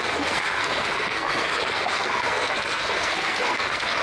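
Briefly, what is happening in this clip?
Shallow river water rushing and splashing over fallen logs and driftwood: a steady rush full of small splashes.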